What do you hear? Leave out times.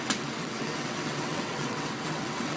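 Class 323 electric multiple unit running at speed, heard from inside the carriage: a steady rumble of wheels on rail.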